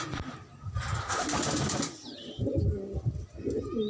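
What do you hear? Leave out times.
Domestic pigeons cooing over and over, several birds overlapping in low, rolling calls.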